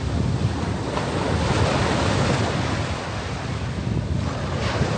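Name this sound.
ocean waves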